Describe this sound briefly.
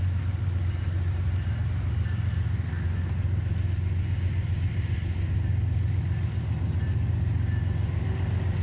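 Freight train diesel locomotives approaching and passing close by.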